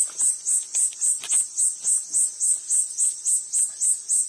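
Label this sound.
insect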